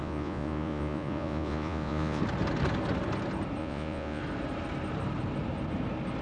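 Steady engine and road noise of a moving car, heard from inside the car, with a few brief rattles near the middle.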